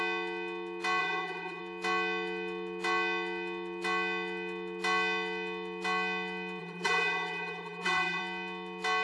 Rue de l'Abbé Fleury, Saint-Victor-de-Buthon, France - St-Victor de Buthon - Église St-Victor et St-Gilles
St-Victor de Buthon (Eure-et-Loir)
Église St-Victor et St-Gilles
L'Angélus - Tintement
Prise de son : JF CAVRO